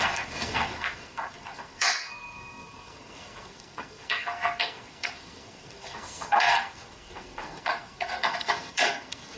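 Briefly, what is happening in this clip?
Irregular clatter, clicks and knocks as a metal desk frame, screws and a hand screwdriver are handled while a wooden panel is fastened to the frame.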